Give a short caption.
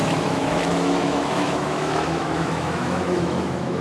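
Super truck race engines passing at speed around a short oval, one after another, each swelling and changing pitch as it goes by.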